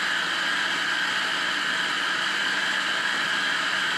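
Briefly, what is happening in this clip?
Hamilton Beach food processor running steadily, its blade grinding almond bits into almond butter.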